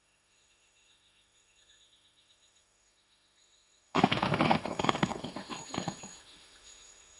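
Insects chirp faintly in quick pulsed trills. About three and a half seconds in, a loud crackling rustle starts suddenly and fades away over the next two seconds or so.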